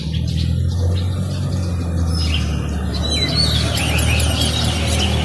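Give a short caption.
Birds chirping and calling in many short, high notes.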